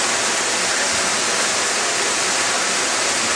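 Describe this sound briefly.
La Mina Falls pouring into its plunge pool: a steady, unbroken rush of falling water.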